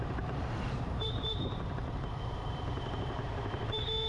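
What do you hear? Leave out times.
Steady running noise of a motorbike ride on an open road: engine and tyre drone with heavy wind rumble on the microphone.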